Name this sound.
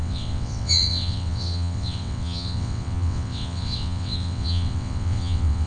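bird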